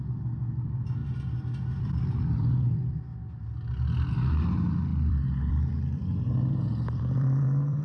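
Nissan 240SX's swapped-in 5.3-litre LS V8 revving as the car accelerates away, the engine note climbing, dropping briefly about two and a half seconds in, then climbing again.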